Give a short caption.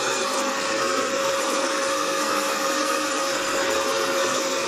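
Hoover FloorMate Edge hard-floor wet cleaner running steadily: a constant motor whine over the rush of its suction.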